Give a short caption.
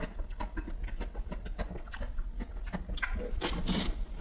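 Close-miked biting and chewing of a frozen ice cream bar: the hard coating crackles and crunches between the teeth in a dense run of quick clicks.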